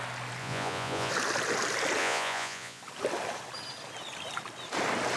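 Small waves washing up onto a sandy beach, the swash swelling and falling back in surges every few seconds.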